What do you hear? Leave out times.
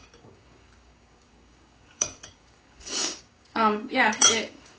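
Metal spoon clinking and scraping against a small metal sieve and bowl in scattered taps.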